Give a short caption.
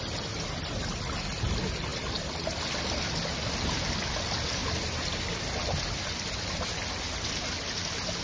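Water running and trickling steadily in a stone garden fountain, an even splashing hiss.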